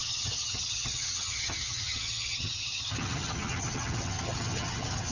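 A hammer knocking on wooden beam shuttering, a string of irregular sharp knocks through the first three seconds. After about three seconds a steady low rumble takes over, with a high hiss throughout.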